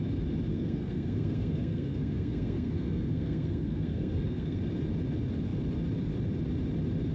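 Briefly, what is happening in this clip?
Cabin noise of an Airbus A320-family jet airliner in flight shortly after takeoff: a loud, steady rumble of the jet engines and airflow, with faint steady high tones above it.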